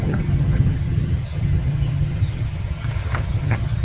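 Outdoor ambience: an uneven low rumble of wind and handling on the microphone while walking, with a few faint bird chirps and a couple of sharp clicks near the end.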